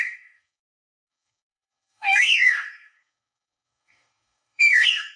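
Black-capped lory giving three short, loud whistled calls about two and a half seconds apart, each with its pitch swooping up and down.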